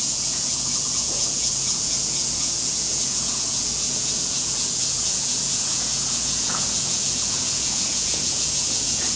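Steady, high-pitched insect chorus with no break, over a faint low hum.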